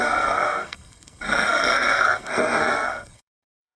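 Three raspy, breathy gasps, the last two close together.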